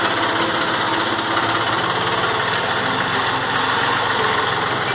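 Old Ford diesel farm tractor engine running steadily at low speed.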